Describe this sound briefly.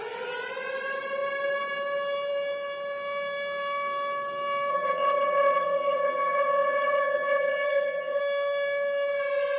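Tornado siren wailing.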